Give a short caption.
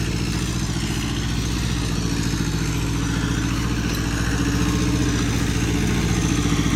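Tractor engine running steadily.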